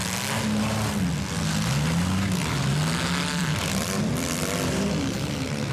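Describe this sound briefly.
Engines of several front-wheel-drive compact demolition derby cars revving up and down as they drive and ram each other, with short knocks and crunches of the cars colliding.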